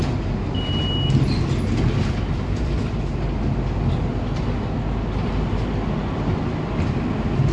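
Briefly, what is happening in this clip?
Scania city bus under way, heard from inside the passenger cabin: steady engine and road rumble, the engine pitch slowly shifting with speed.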